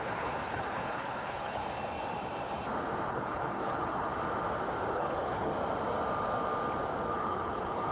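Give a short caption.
Jet airliner engines running at taxi power close by, a loud steady rush.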